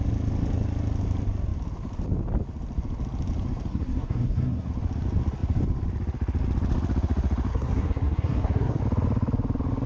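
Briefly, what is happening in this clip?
Suzuki DR-Z400S single-cylinder four-stroke engine running steadily under way on a dirt track.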